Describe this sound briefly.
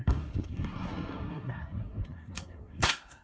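.22 rimfire rifle fired shot by shot.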